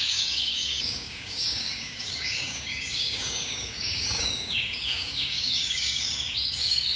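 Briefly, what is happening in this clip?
Several domestic canaries singing at once: a dense, continuous chorus of fast trills and chirps.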